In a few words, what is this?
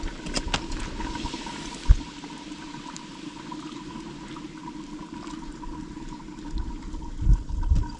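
glasses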